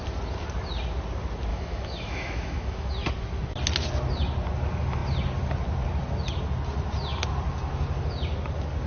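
A bird calling over and over, a short falling note about once a second, over a steady low rumble, with a few sharp clicks.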